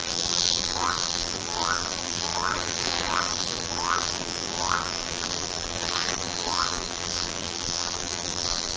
Hato Corozal, Casanare, Colombia - 6 pm
the forest at 6 pm.
13 April 2012, 08:23